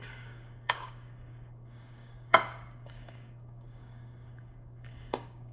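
A spoon knocking against a plate three times while spreading whipped cream, the loudest knock about two and a half seconds in. A steady low hum runs underneath.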